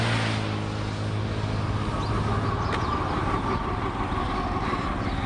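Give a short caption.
A motor vehicle's engine running close by on a highway: a steady low drone.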